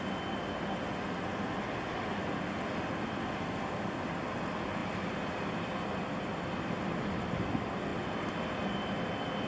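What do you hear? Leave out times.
Steady low drone of a large Evergreen B-type container ship's engines and machinery as it sails past, with a faint whine on top.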